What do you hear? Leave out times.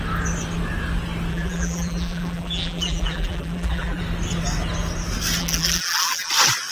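Forest ambience.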